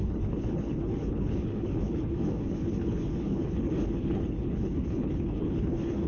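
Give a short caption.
Inside the cabin of a Boeing 737-900ER landing, a steady rush of CFM56-7B engine and airflow noise.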